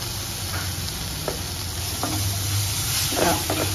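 Chopped tomatoes and onion-spice masala sizzling steadily in hot oil in a non-stick kadhai, with a few light scrapes of a plastic spatula stirring them in.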